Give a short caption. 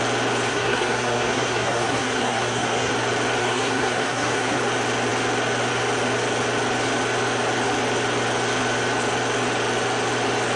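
A film projector running steadily, its motor giving a constant hum and a mechanical running noise that does not change.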